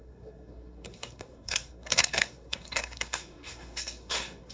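Stirring a drink mix in a cup: a run of quick, uneven clicks and scrapes that starts about a second in.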